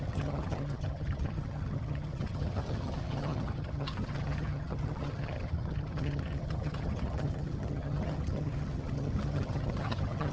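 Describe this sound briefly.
Wind buffeting the camera microphone on a mountain-bike descent, with the bike rattling over rough ground in many small knocks and clatters.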